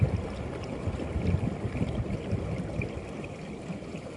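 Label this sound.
wind and stream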